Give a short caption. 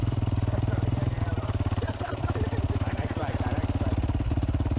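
Dirt bike engine running steadily.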